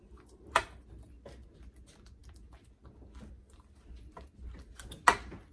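Metal spoon pushing a soft bread-and-banana mixture around a metal baking pan, with light scraping and clicking and two sharp knocks of the spoon on the pan, one about half a second in and one well past the middle.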